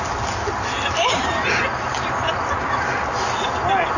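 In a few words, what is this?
human voice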